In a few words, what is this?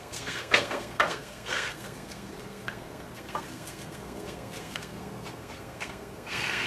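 handled metal part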